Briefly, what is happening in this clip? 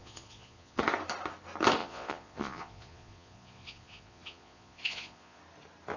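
Small hard-plastic dollhouse furniture pieces being handled and set down on a wooden board.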